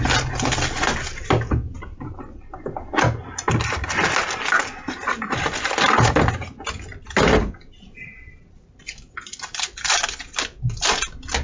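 Foil wrappers of trading-card packs crinkling and rustling in irregular bursts as the packs are pulled from a freshly opened box and handled. One sharp knock about seven and a half seconds in is the loudest sound.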